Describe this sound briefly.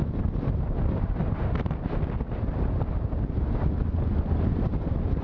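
Steady, loud wind rush buffeting the microphone of a camera on a moving motorcycle, over the dull rumble of riding in traffic.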